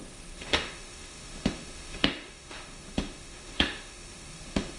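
Curved plastic feet of a gravity-powered LEGO walking duck tapping the slope as the toy rocks and steps: sharp clicks about every half second to a second, about seven in all.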